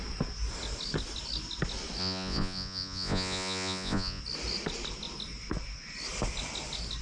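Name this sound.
footsteps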